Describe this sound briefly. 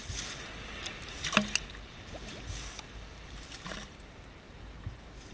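Shallow water splashing and sloshing in several irregular bursts as a ghost shrimp pump is plunged and worked into the wet sand.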